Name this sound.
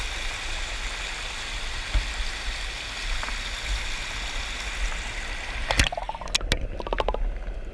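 stream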